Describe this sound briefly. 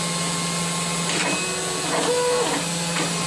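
High-speed engraving spindle on a Grizzly G0705 mill running with a steady hum.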